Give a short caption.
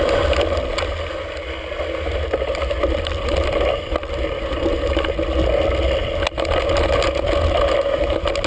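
Wind buffeting a handlebar-mounted camera on a mountain bike descending a dirt singletrack, a steady loud rumble, with frequent rattles and knocks from the bike and mount over rough ground.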